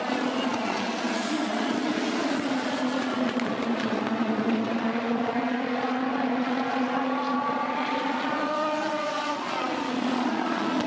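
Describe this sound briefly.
Several Legends race cars' Yamaha motorcycle engines running at speed around a short oval. The engine notes climb and drop back again and again as the cars accelerate and lift off, with cars passing and overlapping.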